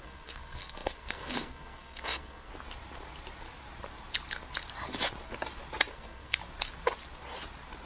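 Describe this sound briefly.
Close-miked biting and chewing of a soft chocolate-glazed bun, with scattered short mouth clicks.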